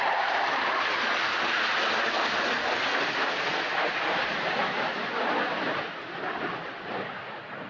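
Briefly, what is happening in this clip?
Twin General Electric J79 turbojets of an F-4EJ Kai Phantom II passing overhead.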